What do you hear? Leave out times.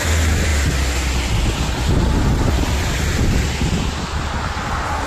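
Road traffic driving past close by on a wet road.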